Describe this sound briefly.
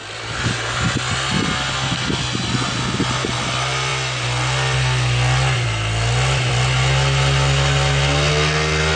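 Three-wheeled ATV engine running as it is ridden through snow, its pitch rising and falling with the throttle.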